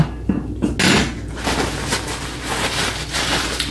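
Handling noises at a table: a few light clicks, a sharper knock about a second in, then a stretch of paper napkins crinkling and rustling.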